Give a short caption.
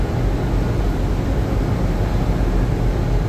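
Steady low drone of a fishing vessel's engines and deck machinery, with a few short sharp knocks.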